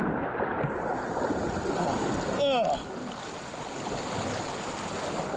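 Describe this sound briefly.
Shallow creek water rushing and splashing around a floating inner tube, a steady rushing noise.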